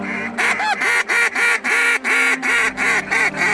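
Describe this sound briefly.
Hand-blown duck call worked at circling ducks: long strings of rapid quacks and chatter.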